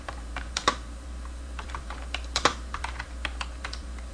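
Typing on a computer keyboard: an irregular run of key clicks as a short phrase is typed out, two strokes louder than the rest, about a second in and again past the middle.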